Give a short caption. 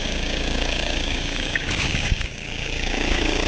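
Helicopter running on the ground with its rotor turning: a steady high turbine whine over rotor chop.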